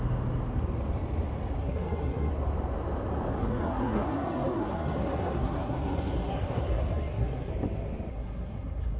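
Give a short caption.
City street traffic heard on foot: a steady wash of passing cars.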